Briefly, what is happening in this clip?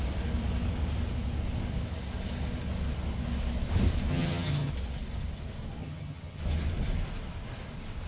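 Daewoo NEW BS090 city bus on the move, heard from inside the cabin: its GL08P CNG engine running under way, with tyres hissing on a wet road.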